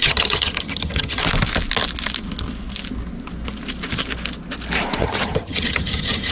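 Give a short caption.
Thin, water-stained RV ceiling paneling being cut and pulled back by hand.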